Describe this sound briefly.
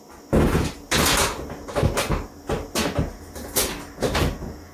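Sheet-metal breaker panel covers being handled and fitted onto their boxes: irregular clanks, knocks and scrapes of thin metal against metal.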